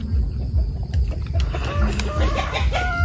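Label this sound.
rooster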